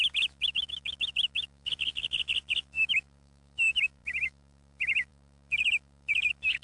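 A small songbird chirping in quick runs of short, sweeping chirps, several a second, broken by short pauses in the second half, over a faint steady low hum.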